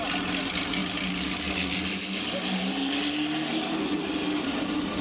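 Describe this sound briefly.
Porsche 917LH's air-cooled flat-12 racing engine running steadily.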